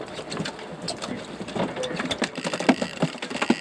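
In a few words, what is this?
fish flopping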